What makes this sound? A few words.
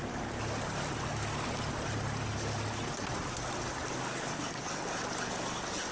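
boat motor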